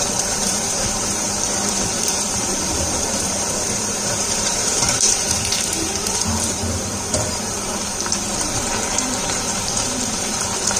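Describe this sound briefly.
Batter-coated potato pieces deep-frying in hot oil: a steady sizzle, with sharp clicks now and then.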